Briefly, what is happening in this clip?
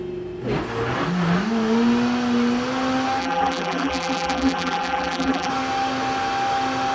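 Countertop blender blending a sauce.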